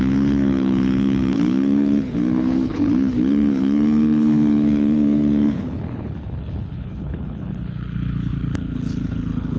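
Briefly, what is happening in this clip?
Dirt bike engine running hard, its pitch rising and falling as the throttle is worked.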